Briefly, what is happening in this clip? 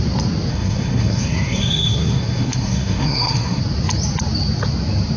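Outdoor nature ambience: a steady high insect drone and several short whistled bird calls that slide up and down in pitch, over a low rumble.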